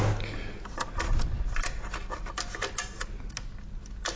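Sharp plastic clicks and knocks from a miniature Crabtree RCBO being handled and slotted into place in a two-way Crabtree consumer unit. They come as a quick, irregular series of a dozen or so.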